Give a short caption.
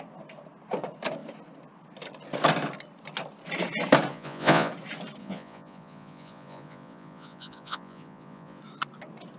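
Tin snips cutting wires and metal parts rattling as they are pulled off a big-screen TV's circuit boards.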